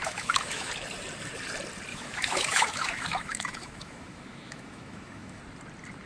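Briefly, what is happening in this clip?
Small lake waves lapping and trickling over stones in shallow water at a rocky shore.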